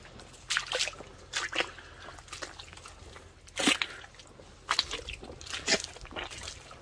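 Footsteps squelching through sloppy wet ground, about one step a second. The loudest step falls about four seconds in.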